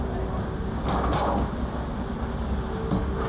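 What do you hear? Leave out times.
Caterpillar 320D hydraulic excavator working: a steady diesel drone with a pitched whine that comes and goes, broken by irregular clanks and knocks of the bucket and rubble.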